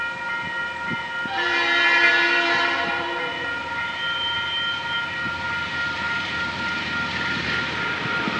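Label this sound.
level crossing bell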